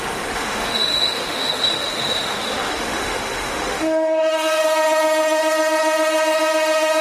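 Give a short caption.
A CC 201 diesel-electric locomotive's engine noise.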